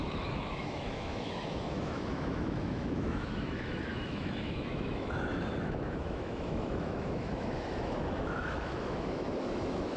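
Steady wind rumbling on the microphone, with surf washing on the beach.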